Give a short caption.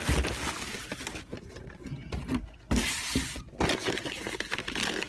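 Cardboard packaging being handled: a boxed figure lifted out of a cardboard shipping box, with rustling, scraping and sharp knocks of cardboard and paper in irregular bursts and brief pauses.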